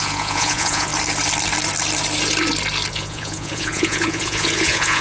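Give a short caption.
Water pouring in a steady stream into the open cylindrical cooling tank of a Petter M type tank-cooled stationary engine, splashing as the tank fills.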